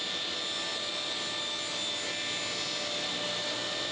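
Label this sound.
table saw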